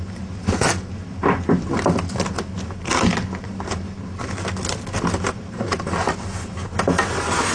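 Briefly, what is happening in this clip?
Plastic cling film crinkling and crackling as it is stretched and smoothed down by hand over metal baguette trays, with a few sharp clicks along the way.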